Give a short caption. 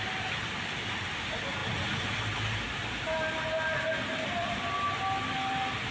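Heavy rain pouring steadily on paving and foliage.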